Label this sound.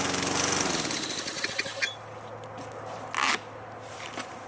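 lawn mower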